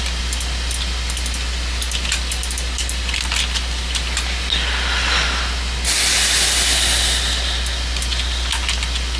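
Computer keyboard and mouse clicks in scattered light taps, with a few sharper clicks. About five and a half seconds in, a hiss starts and fades out over a second and a half.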